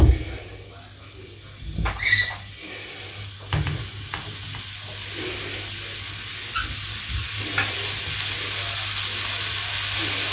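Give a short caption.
Ground-meat köfte patties frying in a nonstick pan: a sizzle that starts faint and grows steadily louder as more patties are laid in, with occasional soft knocks as each is set down.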